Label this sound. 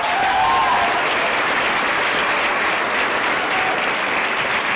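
applause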